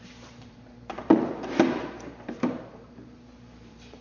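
Wooden organ key cheek side panels being handled and set against a keyboard stack: three short wooden knocks between about one and three seconds in, with lighter handling noise around them.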